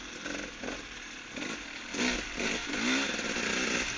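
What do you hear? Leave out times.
Off-road dirt bike engine riding a trail, its pitch rising and falling over and over as it revs through the gears. Scattered knocks and rattles come from the bike working over rough ground.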